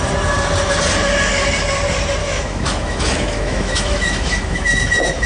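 Empty container flat wagons of a freight train rolling past close by, wheels rumbling and clattering on the rails. A steady high tone comes in about four seconds in, and there is a sharp knock shortly after.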